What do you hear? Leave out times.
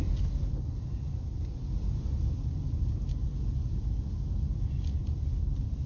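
Steady low rumble of a car driving on a wet road, heard inside the cabin, with a few faint ticks.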